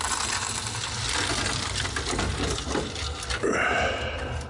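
Rustling and scraping of a hand and phone moving against wood and wire mesh in a pigeon loft, with scattered light clicks, and a short vocal sound about four seconds in.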